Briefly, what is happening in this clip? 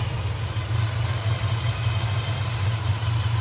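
383 cubic-inch stroker small-block Chevy V8 idling steadily on a Mighty Demon 750 double-pumper four-barrel carburetor.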